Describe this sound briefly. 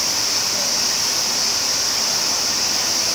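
Steady, unbroken high-pitched drone of insects calling, with faint distant voices underneath.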